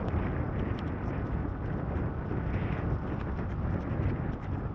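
Wind buffeting the microphone of a moving motorcycle in heavy rain: a steady, deep rushing noise with scattered sharp ticks of raindrops striking the camera.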